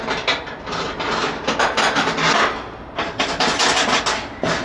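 A homemade wire rack clattering and scraping against the metal inside of a toaster oven as it is set into place, a run of irregular metallic clicks and rattles, loudest about two and a half seconds in and again near four seconds.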